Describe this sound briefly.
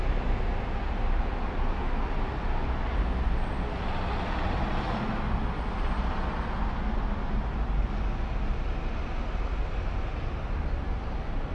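Steady city street traffic noise from passing cars and buses, with no single event standing out.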